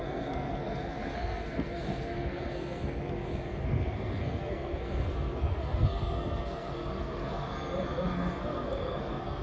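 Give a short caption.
A diesel-hauled train of boxcars rolling past with a steady low rumble and a locomotive engine hum.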